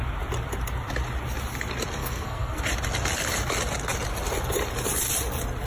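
Tomato plant leaves and stems rustling and crackling as they brush against the phone moving in among them, thickest about midway through, over a steady low rumble.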